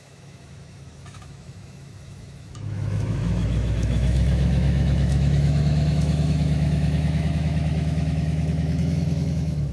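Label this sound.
engine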